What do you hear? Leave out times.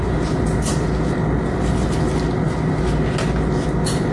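Soft rustling and scattered light ticks of disposable-gloved hands folding and rolling softened rice paper around a filling on a wooden cutting board.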